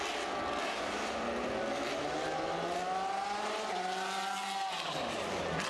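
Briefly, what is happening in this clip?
A motor vehicle engine passing close by.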